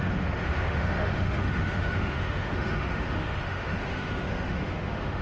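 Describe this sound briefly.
City street traffic: motor vehicles running close by.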